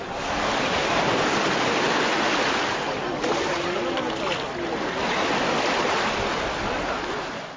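Small waves washing onto a gravelly shore, swelling about one and a half seconds in, with faint voices of people in the water behind. The sound cuts off suddenly near the end.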